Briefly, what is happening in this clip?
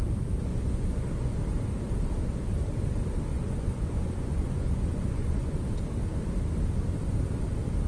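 Steady low rumbling noise with no distinct events, no tones and no clicks.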